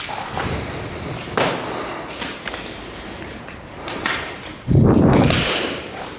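Footsteps and scattered clicks on a rubble-strewn floor in an empty building, with a sharp knock about one and a half seconds in and a loud, heavy thump about five seconds in.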